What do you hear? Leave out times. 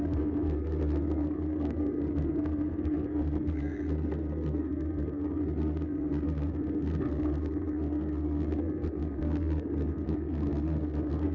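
Wind rush and road rumble on a bicycle-mounted camera during a ride, loud and steady with a constant low hum.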